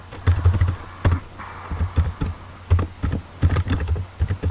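Typing on a computer keyboard: irregular key clicks, each with a dull thud.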